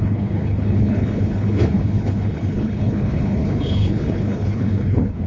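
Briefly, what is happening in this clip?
Steady hum of a vehicle engine riding along a busy street.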